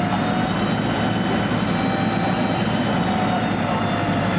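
Fire apparatus engines running their pumps hard to supply hose lines: a loud, steady rumbling roar with a faint steady whine over it.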